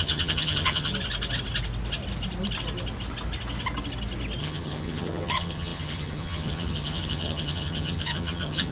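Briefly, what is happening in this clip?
Night chorus at a waterhole: frogs and insects calling, with a steady high-pitched chirring and rapid trains of clicking pulses, plus scattered single clicks.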